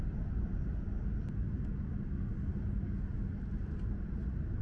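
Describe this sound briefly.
Cabin running noise of an E7 series Shinkansen in motion: a steady low rumble that holds even throughout.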